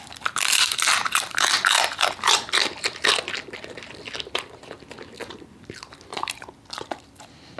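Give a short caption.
A corgi biting and chewing a dried cod-skin fish treat.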